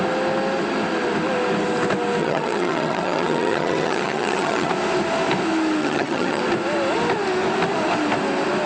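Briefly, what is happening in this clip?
Car engine and road noise heard from inside the car, the engine's pitch rising and falling again and again as it drives.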